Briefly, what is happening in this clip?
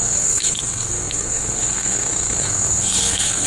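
Steady high-pitched trill of insects in the grass, with scattered knocks and rustles of the camera being handled.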